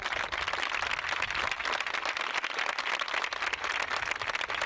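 Crowd applauding: a dense, steady patter of many hands clapping.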